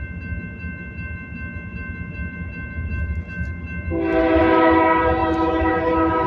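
Union Pacific GE AC44CW locomotive's air horn sounding one long blast for the grade crossing, starting about halfway in and holding to near the end. Under it, the crossing bell rings steadily.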